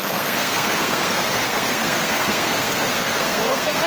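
Waterfall pouring down a rock face: a loud, steady rush of water.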